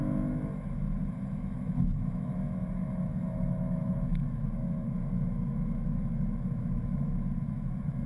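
In-cabin sound of a 2011 BMW M3's V8 on track at speed, under a steady rumble of tyre and wind noise; a clear engine tone fades about half a second in.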